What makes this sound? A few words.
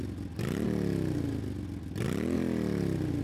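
engine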